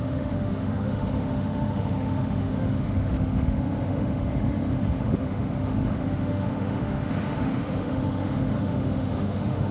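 Engine running steadily: a low, even hum with no change in speed.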